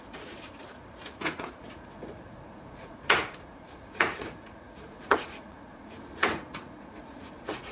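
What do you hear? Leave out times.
Kitchen knife slicing a tomato on a plastic cutting board.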